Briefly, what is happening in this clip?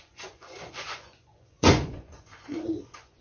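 Heavy wooden thuds and knocks as workers pound and pry at a wooden door frame set in a block wall.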